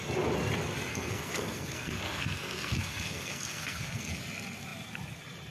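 Battery-operated toy train's small motor whirring as the engine runs around a plastic track, with a few scattered light clicks. It gradually fades near the end.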